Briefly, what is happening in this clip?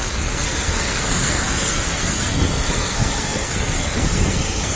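Congested road traffic crawling in a jam.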